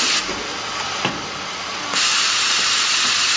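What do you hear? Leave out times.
Multi-station automatic tapping machine cycling.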